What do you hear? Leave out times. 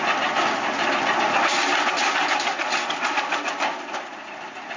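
Tractor-PTO-driven roller wood chipper running and chewing through branches and logs fed into its hopper. The level rises and falls several times over the stretch.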